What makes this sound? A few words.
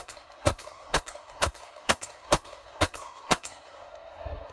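pistol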